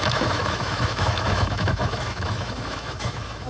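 Beyblade spinning on its worn-flat Nothing tip, a faint whirring hiss with a few light ticks that fades steadily as the top slows.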